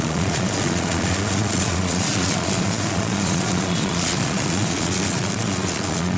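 Steady low background hum, with faint light clicks and rustles over it.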